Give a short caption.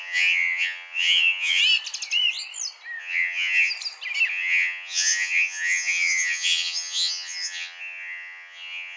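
Songbirds singing: a dense, unbroken run of varied chirps, whistles and chattering notes.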